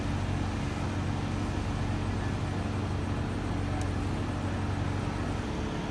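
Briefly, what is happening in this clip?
Diesel engine of a fire truck idling, a steady low hum.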